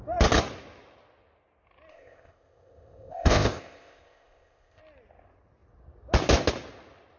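Funeral honor guard firing party giving the three-volley rifle salute: three loud volleys about three seconds apart, each set off by a shouted command. The last volley is ragged, breaking into three separate cracks.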